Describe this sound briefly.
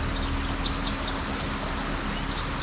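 Outdoor ambience by a flowing canal: a steady high insect drone over the hiss of moving water.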